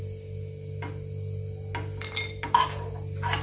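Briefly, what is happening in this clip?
Steel spoon scraping and tapping against a nonstick frying pan as roasted almonds and cashews are scooped out onto a plate: a string of short, irregular scrapes and clinks.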